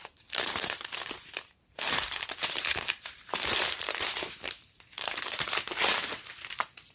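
Small clear plastic bags of round diamond-painting drills crinkling as they are handled and turned over one after another, in a string of bursts with brief pauses.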